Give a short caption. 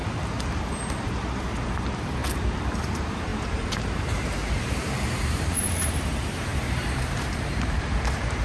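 City street ambience of road traffic: a steady low rumble of passing vehicles, with a few faint scattered clicks.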